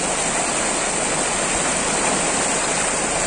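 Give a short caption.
Steady rushing of a shallow, fast mountain river over stones.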